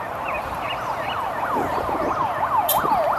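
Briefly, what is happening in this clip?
Street riding noise from a motor scooter ride in city traffic: a quiet stretch with faint scattered chirps.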